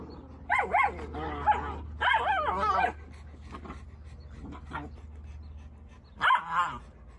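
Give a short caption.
Puppies yipping and whining.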